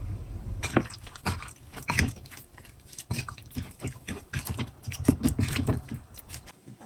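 Wooden spoon stirring diced raw chicken with cornflour and marinade in a ceramic bowl: irregular wet squishing with light clicks, starting about a second in and stopping shortly before the end.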